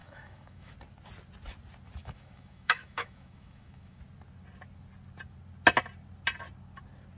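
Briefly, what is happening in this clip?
Steel tire irons clanking and scraping against a steel tractor wheel rim while a tire bead is pried off by hand.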